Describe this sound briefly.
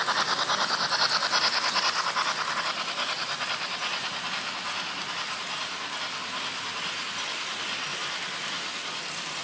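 Märklin H0 model train running on sectional track: a steady rattle and hum of its wheels and motor.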